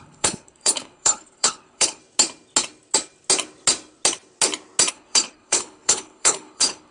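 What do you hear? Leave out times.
Hammer striking a steel chisel wedged into the rusted rear wheel hub of a John Deere STX30 lawn tractor.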